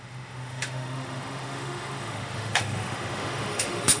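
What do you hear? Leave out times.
A hammer tapping the steel body of a Kawasaki Ninja 250 rear monoshock clamped in a vise, widening the body's thin lip to free the seal's retaining ring. The sharp metallic strikes are scattered.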